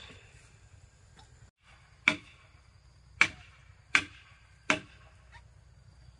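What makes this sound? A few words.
hammering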